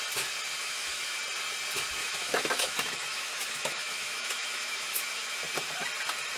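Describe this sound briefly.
Irregular sharp knocks, clanks and scrapes of hand tools, a pry bar and a wooden-handled striking tool, working at a bathtub to tear it out, over a steady faint hum.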